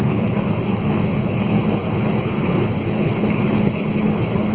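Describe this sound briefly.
Cabin noise of an Embraer 190 jet airliner on takeoff and initial climb, heard from a window seat over the wing.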